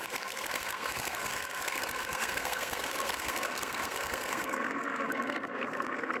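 Dozens of glass marbles rolling down carved wooden zigzag grooves: a continuous rolling rumble with a dense clatter of clicks as the marbles knock against the wood and each other. The brightest clicking thins out about four and a half seconds in.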